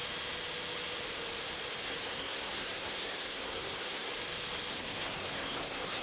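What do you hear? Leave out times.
T-Rex 600 radio-controlled helicopter heard close up from its own onboard camera: a loud, steady high-pitched drive whine with rotor and air noise.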